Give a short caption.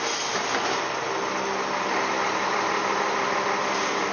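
Scania front-lift garbage truck's diesel engine running with a low rumble while the hydraulic lift arms work.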